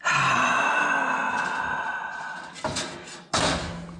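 A man's long, voiced sigh that fades away over about two and a half seconds, followed by two short knocks or rustles near the end.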